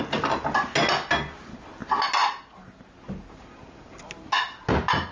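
Kitchen clatter of dishes and utensils: a run of clinks and knocks, a short scrape, then two sharp knocks near the end.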